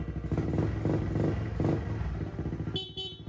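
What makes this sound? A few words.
scooter exhaust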